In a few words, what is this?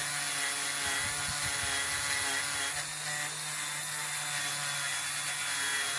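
rotary tool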